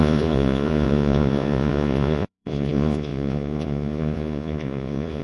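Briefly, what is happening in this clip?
Steady rumble of a vehicle driving a dirt road, heard from inside the cab: engine and tyre noise.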